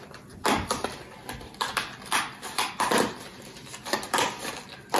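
Small cardboard snack box being opened by hand: irregular crackles and rustles as the flap and packaging are pulled open, the loudest near the end.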